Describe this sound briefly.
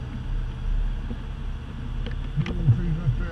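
Honda Gold Wing touring motorcycle engine running on the move, with wind noise, its pitch shifting with speed.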